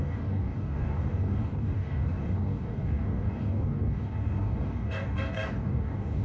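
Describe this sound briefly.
Blackpool Balloon double-deck tram 700 running along its track, a steady low rumble of motors and wheels on rails heard from inside the front of the car.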